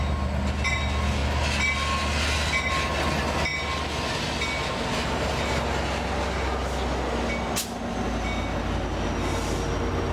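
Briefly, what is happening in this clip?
Diesel passenger locomotive, a Caltrans F59PHI, rolling in with a bilevel train.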